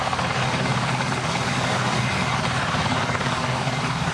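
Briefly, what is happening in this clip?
Steady engine drone with a low hum, unchanging in pitch and loudness throughout.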